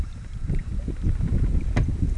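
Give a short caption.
A small fishing boat under way on open sea: a steady low rumble of wind on the microphone and water against the hull.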